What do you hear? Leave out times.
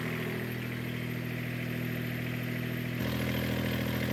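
Newly installed inboard engine in a sailboat running steadily.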